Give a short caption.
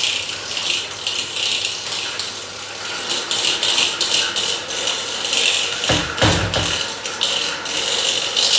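Electric hand mixer beating butter, sugar and vanilla sugar in a bowl, its beaters whirring and rattling steadily as the mixture is creamed.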